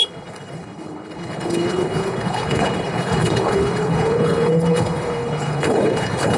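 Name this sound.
vehicle horn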